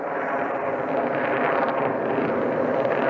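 F-22 Raptor fighter jet's engines heard from the ground as it flies a high-alpha loop: a steady rushing jet noise that swells slightly partway through.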